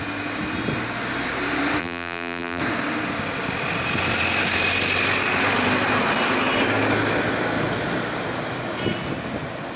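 A passing vehicle: a rushing engine noise that swells slowly to its loudest about five to six seconds in, then fades away.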